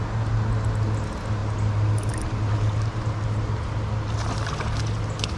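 Steady rush of river water pouring over a nearby dam, with a constant low rumble under it.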